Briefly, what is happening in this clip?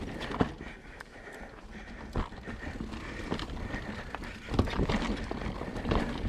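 Mountain bike riding down a rough trail: the frame, chain and tyres rattle and knock irregularly over roots and rocks, with a low rumble beneath.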